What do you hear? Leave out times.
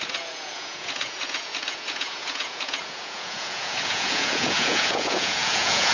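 Airbus A330-300 airliner landing: a faint falling engine whine under a run of short clicks.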